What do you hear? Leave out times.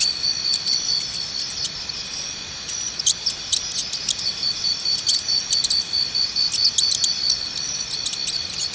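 Crickets chirping in a steady high-pitched pulsing trill.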